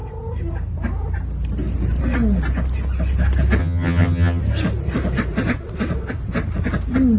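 Guinea fowl and chickens calling as the flock leaves the coop: rapid clucking and chattering, with two short falling calls about two and seven seconds in.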